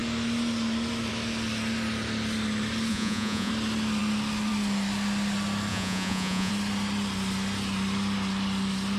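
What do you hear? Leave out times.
Modified International Harvester 1066 pulling tractor's diesel engine at full throttle under heavy load as it drags the sled down the track.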